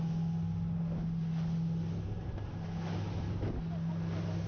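Motorboat engine running steadily at cruising speed, with wind buffeting the microphone and the hull splashing through choppy water.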